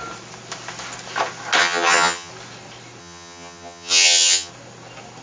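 Handling noise from a handheld multimeter and its test leads on a desk: two sharp clicks about one and a half seconds in, then a loud half-second scrape about three and a half seconds in.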